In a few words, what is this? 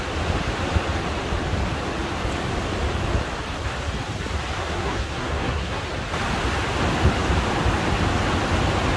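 rain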